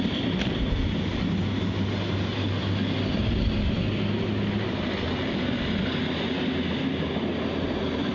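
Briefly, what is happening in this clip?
Finnish Tk3 "Pikku-Jumbo" steam locomotive No. 1136 accelerating away from a standing start.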